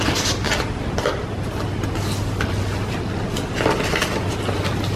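Paper pages and card tags of a handmade junk journal being handled and turned: soft rustling with a few light taps and clicks, over a faint steady low hum.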